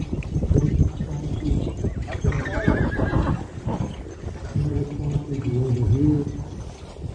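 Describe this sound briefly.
A draft horse team pulling a wagon.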